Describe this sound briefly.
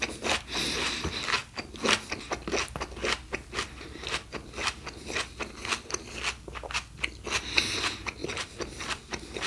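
A person chewing crunchy raw fruit and vegetables close to the microphone.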